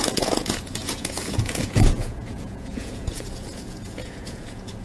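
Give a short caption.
Foil wrapper of a baseball card pack being torn open and crinkled by hands in rubber gloves.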